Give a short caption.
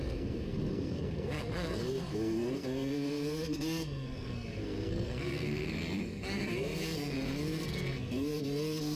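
Yamaha YZ125X's 125 cc two-stroke single-cylinder engine under way, its pitch climbing and falling again and again as the throttle is opened and closed.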